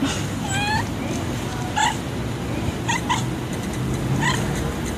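Grey tabby-and-white cat making short chirping 'mryak' meows, about five in all, two of them in quick succession near the middle, asking for more chicken.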